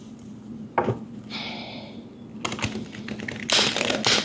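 Tarot deck being shuffled by hand: a couple of soft taps and a brief rustle, then from about three seconds in a fast run of card flicks that turns loud near the end.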